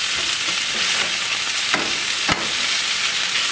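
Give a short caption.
Chicken breast cubes sizzling steadily as they fry in oil in a nonstick pan, with a few clicks and scrapes of a metal slotted spoon stirring them.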